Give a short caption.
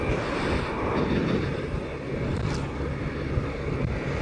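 BMW K1200RS inline-four engine running at a steady note on the move, with wind rushing over the microphone.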